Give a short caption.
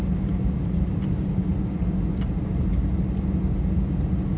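Airliner cabin noise while taxiing after landing: the jet engines at idle and the rolling wheels make a steady low rumble, heard from inside the cabin.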